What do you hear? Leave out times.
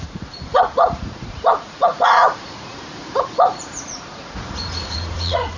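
A dog barking.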